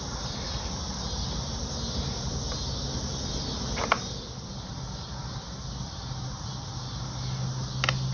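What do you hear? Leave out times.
A few small, sharp clicks of metal parts being handled: an ATV throttle cable, carburetor slide cap and return spring worked by hand. Under them runs a steady background of insect chirring and a low hum.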